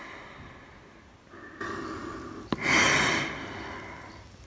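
A person breathing through a Polish MC-1 rubber gas mask: several hissing breaths through the mask, the loudest about three seconds in, with a sharp click just before it.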